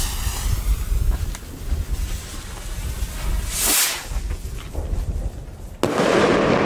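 Small salute rocket from a bottle: the fuse hisses once lit, the rocket launches with a loud, short whoosh about three and a half seconds in, and it bursts with a sharp bang about six seconds in, followed by a crackling tail that slowly fades.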